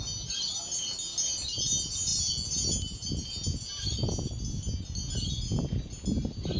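Wind chimes tinkling in a dense, continuous jangle of high ringing notes over a low, uneven rumble, stopping abruptly near the end.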